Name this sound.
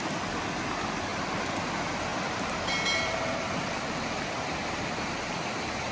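river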